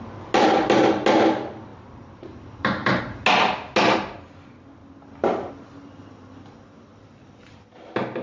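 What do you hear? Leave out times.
Small hammer driving wooden wedges into the glued spindle joints of a Windsor chair to lock them.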